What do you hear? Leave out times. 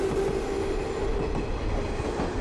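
JR West 201 series electric train pulling away and accelerating.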